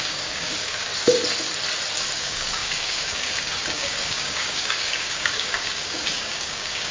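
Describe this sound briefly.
A metal spoon stirring a liquid sauce in a ceramic bowl, with frequent small clinks and scrapes against the bowl over a steady hiss.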